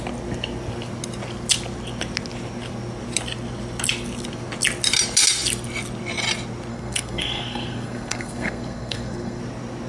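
Close-up chewing of a mouthful of noodles, with scattered short clicks of chopsticks and a quick cluster of louder clicks a little past halfway.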